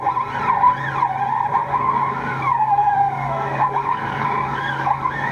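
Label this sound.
fishing reel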